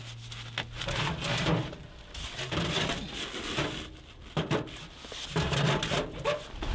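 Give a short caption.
Sheet-metal wood stove and stovepipe sections being handled and fitted together.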